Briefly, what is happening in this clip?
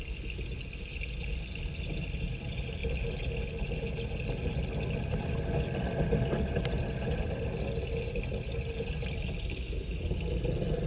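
Steady, muffled rushing and low hum of aquarium water, heard by a camera submerged in the tank. A few short knocks.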